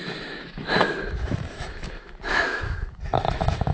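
A person breathing in a few short audible puffs through the nose and mouth, with light rustling and steps on stony, scrubby ground.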